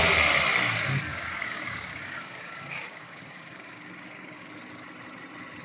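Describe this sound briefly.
Freshly installed Kia Cerato (Hyundai-built) petrol four-cylinder engine.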